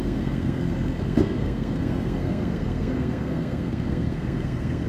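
Several sport motorcycles idling together, a steady low engine rumble, with a short click a little under one and a half seconds in.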